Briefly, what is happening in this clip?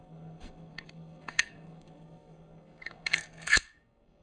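Scattered light metallic clicks and clinks from a Denix non-firing replica Volcanic repeating pistol, zinc alloy with a brass finish, being handled and turned in the hands.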